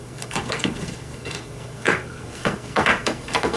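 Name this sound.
cat claws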